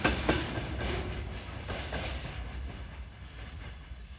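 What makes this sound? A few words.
freight train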